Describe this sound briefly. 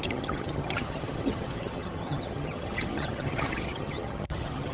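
Shallow river water splashing and sloshing as hands move through it, with scattered small splashes over a steady water noise.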